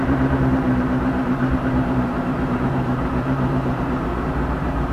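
Benelli TNT 600i inline-four engine idling steadily just after a cold start, after the bike has stood unused for two or three days.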